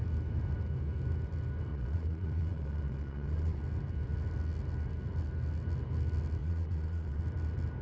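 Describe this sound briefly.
Boeing 737 turbofan engines at climb power, heard from inside the passenger cabin beside the wing: a steady low rumble with a faint, steady whine over it as the jet lifts off and climbs.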